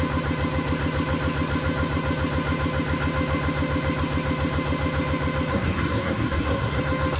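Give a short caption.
Kubota RD 85 DI 2S single-cylinder diesel engine running steadily through a tall upright exhaust stack, with an even firing beat.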